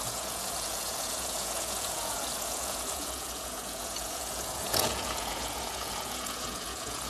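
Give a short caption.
Dried fish and spice mixture sizzling steadily in an aluminium pot on a gas stove.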